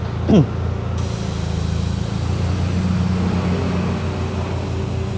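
Air suspension venting: the valves release air from the air springs with a steady hiss starting about a second in, lowering the car to normal ride height, while the onboard air compressor hums steadily underneath. A brief falling tone sounds about half a second in.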